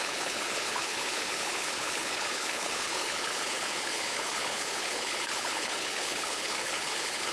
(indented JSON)
{
  "title": "Barrage de Thurins - le Garon",
  "date": "2010-11-07 17:40:00",
  "description": "Barrage de Thurins\nJeté du barrage dans le Garon",
  "latitude": "45.70",
  "longitude": "4.59",
  "altitude": "512",
  "timezone": "Europe/Paris"
}